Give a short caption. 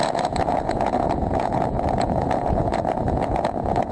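Steady rush of wind over a bike-mounted camera's microphone, mixed with the hiss of tyres on a wet road, as a road bike is ridden at speed. Small knocks from the bike and mount come through often.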